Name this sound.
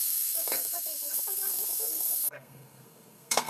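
steam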